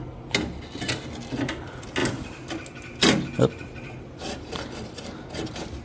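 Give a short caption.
Irregular clicks, taps and knocks of a metal transmission cooler being handled and held against the front of the radiator.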